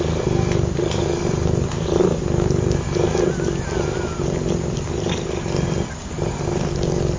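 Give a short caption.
Calico mother cat purring steadily as she licks clean a newborn kitten just after giving birth.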